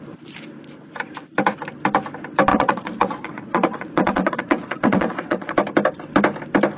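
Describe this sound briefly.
A screwdriver tip prying at rust-blistered paint on a car door, the loose paint cracking and flaking away in quick, irregular clicks and crackles.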